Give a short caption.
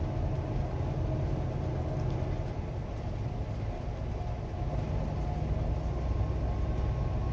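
Steady low engine drone and road rumble inside a moving truck's cab while cruising along the highway.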